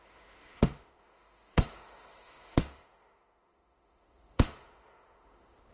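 Beretta 92FS 9mm pistol firing four shots, about a second apart, with a longer pause before the last. Each shot cracks sharply and dies away in a short echo.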